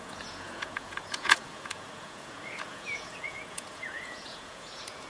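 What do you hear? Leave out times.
A few sharp clicks and taps from hands working at a motorcycle battery's terminal leads.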